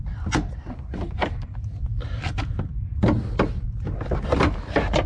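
Metal pry bar and plastic side-skirt trim on a Porsche Panamera clicking and creaking as the molding is levered at its clips. A sharp click about half a second in is the loudest; more clicks and short creaks follow, several close together near the end.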